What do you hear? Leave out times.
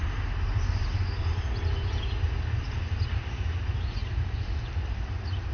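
A freight train of trash cars rolling away into the distance, its low rumble and wheel noise fading steadily. Birds chirp a few times over it.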